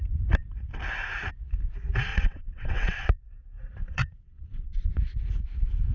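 Wind buffeting the camera's microphone as a steady low rumble, with a few short hissing gusts and a couple of sharp handling knocks.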